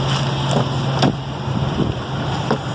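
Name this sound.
car liftgate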